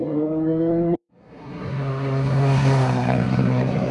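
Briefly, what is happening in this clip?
A BMW HP4 superbike's inline-four engine pulling up through the revs.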